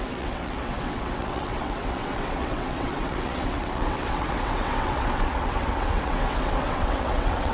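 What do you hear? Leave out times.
Field-recorded ambience of a moving vehicle.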